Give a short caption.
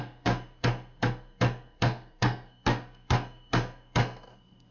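Small hammer tapping a punch to drive the steel roll pin of an AR-15 bolt catch into the lower receiver.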